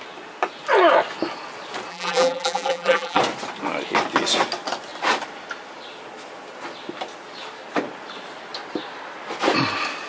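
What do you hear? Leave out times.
A brief laugh.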